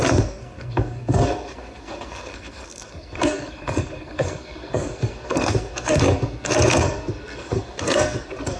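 Highlead double-needle industrial sewing machine stitching vinyl upholstery slowly in short starts and stops, giving a few separate knocks of the needle mechanism with a low motor hum under some of them.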